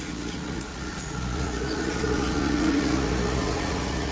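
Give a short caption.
Street traffic.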